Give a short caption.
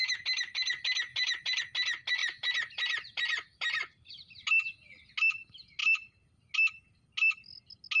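Grey francolin calls played as a hunting lure.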